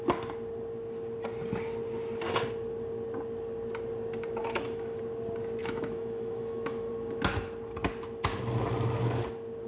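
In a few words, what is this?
food chopper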